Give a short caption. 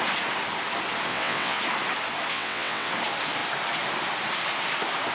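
Heavy rain mixed with hailstones pelting a paved yard.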